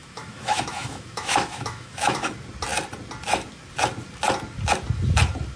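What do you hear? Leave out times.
Knife slicing green onions on a wooden cutting board.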